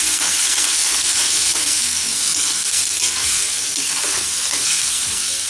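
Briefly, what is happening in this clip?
Small shrimp, garlic and green chillies frying in hot oil in a metal wok: a steady sizzle that swells in stretches as the pan is stirred. A few sharp clicks of the metal spatula against the wok.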